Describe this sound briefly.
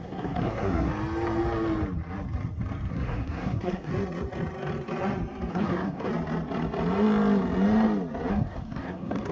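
OS GT33 single-cylinder two-stroke petrol engine of a large radio-controlled Extra 330 aerobatic model plane, running hard on takeoff and through aerobatics.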